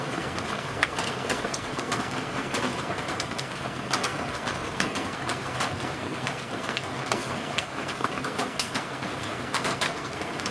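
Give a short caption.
Steel pot of onions, green chillies and curry leaves at a rolling boil: a steady crackling bubble with frequent sharp clicks and pops, as boiled cassava pieces are added.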